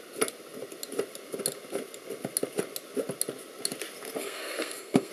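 Small screwdriver turning tiny screws with washers into the metal frame of a Penny and Giles accelerometer: faint, irregular clicks and light scrapes of metal parts, with two slightly louder clicks near the end.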